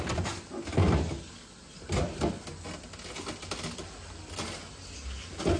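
Knocks and bumps from things being handled in a home freezer: a handful of separate hits, the loudest about a second in.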